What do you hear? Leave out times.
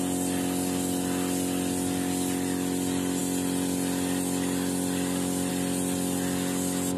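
Compressed-air gravity-feed spray gun spraying paint in a steady, unbroken hiss, over a steady low hum.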